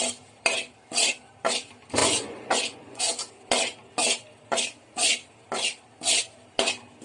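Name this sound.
stirring pan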